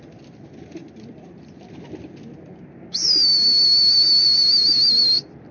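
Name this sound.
whistle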